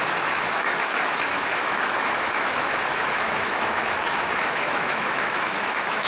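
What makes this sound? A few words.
applause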